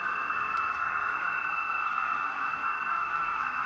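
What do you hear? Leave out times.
Model railway goods train rolling past close by: a steady hiss of wagon wheels running on the track, with a steady high-pitched whine over it.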